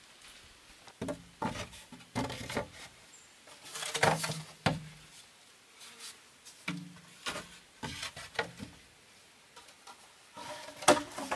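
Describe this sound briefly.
Green bamboo poles knocking against each other and against the bamboo frame as they are handled and set into a wall.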